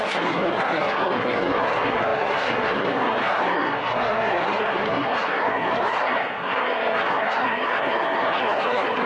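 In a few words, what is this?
jet aircraft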